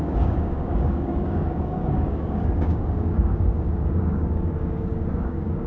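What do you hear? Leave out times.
Tokyo Monorail Series 1000 car, a Hitachi train with resistor control, running.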